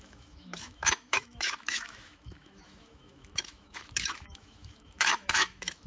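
A spoon scraping and tossing papaya salad around a large mortar, in three runs of three or four quick scrapes.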